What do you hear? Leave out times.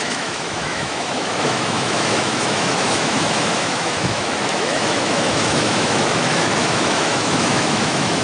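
Steady wash of sea surf and wind on the shore.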